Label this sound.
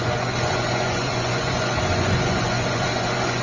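lathe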